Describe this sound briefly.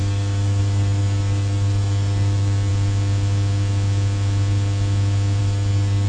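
Steady low electrical hum with hiss and many faint higher tones over it, never changing.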